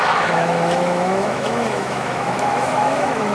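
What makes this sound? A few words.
drift car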